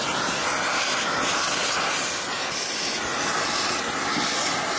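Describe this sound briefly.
Hilti VC 40-MX wet/dry vacuum running and sucking up dust and debris through its hose, a steady rushing hiss that shifts in pitch as the nozzle moves over floor and bench.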